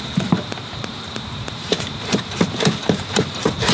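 Adjustable wrench on a brass fitting of a go-kart: a string of faint, sharp metallic clicks as the wrench is turned and reset on the fitting, with a short hiss about three and a half seconds in.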